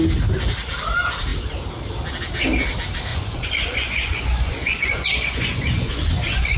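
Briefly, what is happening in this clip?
Steady high-pitched insect drone over a low outdoor rumble.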